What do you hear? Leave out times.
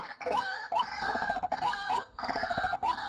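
Wetland birds calling.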